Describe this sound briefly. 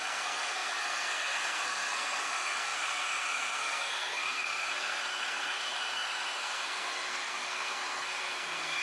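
Hand-held hair dryer running steadily: a loud rush of air with a high whine over it.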